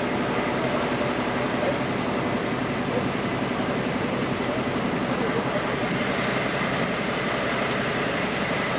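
Fire engine running with a steady, even drone.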